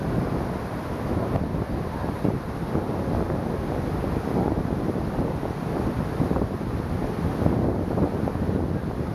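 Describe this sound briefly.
Steady rush of river water pouring over a low dam and through rocky rapids, with wind buffeting the microphone.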